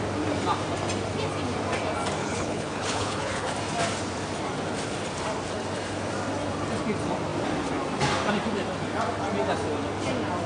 walking along various shops, stalls and imbisses at the Marheineke-Halle. distinct hum of ventilation units fills the main area of the hall. clutter of plates, shop assistants offering goods, warping purchased items, encouraging customers to take a look at their products.